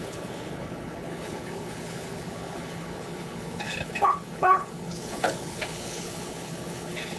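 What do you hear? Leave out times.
Sauce-basted chicken sizzling on hot grill grates, a steady hiss.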